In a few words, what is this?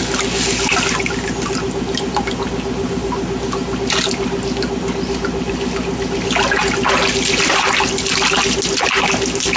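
water splashing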